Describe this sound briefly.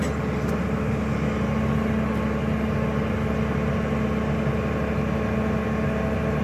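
Diesel engine of a SANY crawler excavator with a long-reach arm running steadily under load.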